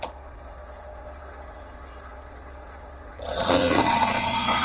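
Twice As Sharp scissor sharpener's motor running with a low steady hum; a sharp click just after the start, then about three and a half seconds in a pinking shear blade is drawn across the spinning grinding wheel: a loud grinding rasp with a ringing tone in it, lasting about a second and a half.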